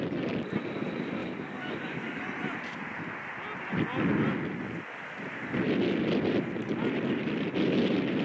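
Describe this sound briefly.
Outdoor field sound during a lacrosse drill: wind buffeting the microphone, with indistinct voices of players calling out. A few sharp knocks stand out.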